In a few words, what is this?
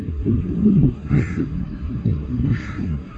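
golf club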